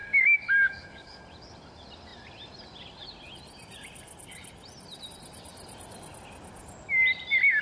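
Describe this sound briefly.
A songbird singing in four bursts of quick, clear whistled notes that step down from high to lower pitch. A faint, high, fast-pulsing buzz comes in between the bursts, over a low steady background noise.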